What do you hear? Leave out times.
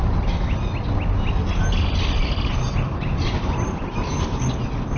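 Many short bird chirps and whistles over a steady low rumble of distant road traffic.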